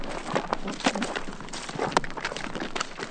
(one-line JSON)
{"title": "desert north of Nablus", "date": "2007-10-28 12:13:00", "description": "project trans4m orchestra", "latitude": "32.24", "longitude": "35.37", "altitude": "111", "timezone": "Europe/Berlin"}